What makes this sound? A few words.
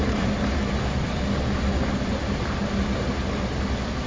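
crowd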